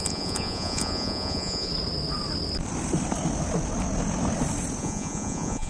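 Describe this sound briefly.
Steady, high-pitched insect buzz.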